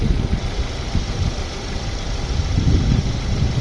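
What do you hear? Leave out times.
2023 Genesis G80 petrol engine idling in the open engine bay with its A/C compressor engaged, a steady low rumble; the compressor is pulling the low side down, a sign the mechanic takes for good pumping.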